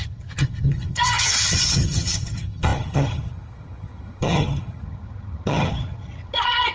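A run of heavy thumps and thuds, with a strained voice crying out about a second in. Then two sudden bangs that die away, and a short cry near the end.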